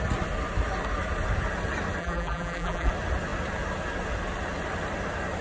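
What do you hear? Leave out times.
Semi-truck diesel engine idling steadily, with a trailer's landing-gear crank being wound by hand.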